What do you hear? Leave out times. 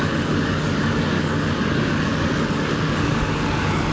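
Diesel engines of several hydraulic excavators running together under load, a steady low drone.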